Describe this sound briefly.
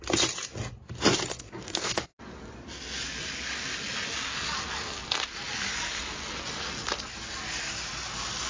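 Slime worked by hand: a run of sticky pops and crackles as it is squeezed and pulled.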